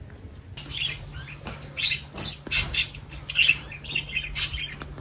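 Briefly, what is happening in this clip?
Small birds chirping in short, scattered calls, over the soft squelch of hands kneading minced lamb and grated onion in a glass bowl.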